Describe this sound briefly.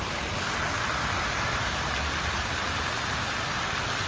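Plaza fountain splashing steadily: water pouring over a row of cascade weirs into a pool and jets falling back onto the water, a continuous rain-like hiss. A steady low rumble runs underneath.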